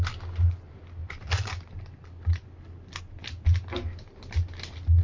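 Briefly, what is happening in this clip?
Fingers pressing and patting a sheet of dough down onto parchment paper: scattered soft taps and paper rustles, with a few sharper taps, over a steady low hum.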